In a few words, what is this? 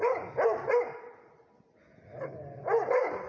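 dog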